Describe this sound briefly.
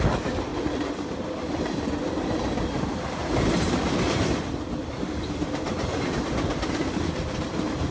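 Gondolas and boxcars of a manifest freight train rolling past close by.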